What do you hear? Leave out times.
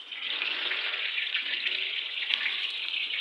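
Gram-flour-coated, marinated chicken pieces deep-frying in a pan of hot oil.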